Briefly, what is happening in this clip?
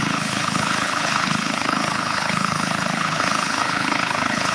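Airbus H135 helicopter running steadily on the ground during start-up, its twin turboshaft engines and turning main rotor giving an even, unchanging noise.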